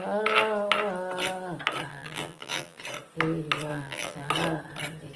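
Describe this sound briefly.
Stone pestle grinding and scraping spice paste against a flat stone mortar in a quick run of gritty strokes. A low, voice-like hum comes and goes several times over the grinding.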